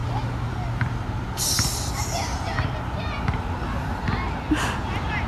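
Outdoor ambience: a steady low hum with faint, distant voices, and a brief hiss about one and a half seconds in.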